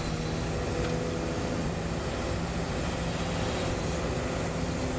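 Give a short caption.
Huina 580 RC hydraulic excavator running steadily as its arm and quick coupler move: a constant low machine drone with a steady whine on top.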